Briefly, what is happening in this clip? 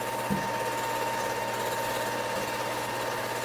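Film projector running: a steady mechanical clatter from the film mechanism over a constant hum and a steady high tone.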